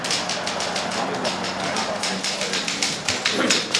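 Typewriter keys clacking in quick, uneven strokes.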